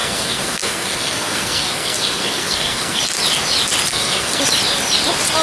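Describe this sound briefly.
Many small birds chirping and twittering steadily.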